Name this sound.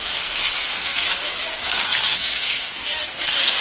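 skis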